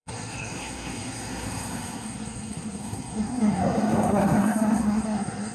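Outdoor background noise: a steady hiss and low hum that swells for about two seconds around the middle, then settles back.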